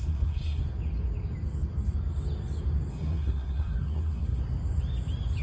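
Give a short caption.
Birds chirping.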